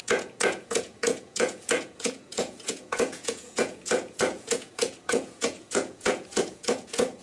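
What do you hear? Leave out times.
Wooden pestle pounding chopped green vegetables in a heavy mortar.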